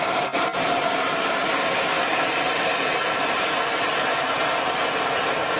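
A jet of steam blasting out from the base of a steam boiler in a loud, steady hiss, faltering a few times in the first second.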